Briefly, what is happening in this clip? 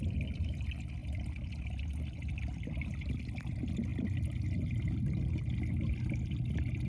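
Muffled underwater sound in a koi pond: a steady low hum with a faint high steady tone over soft water movement.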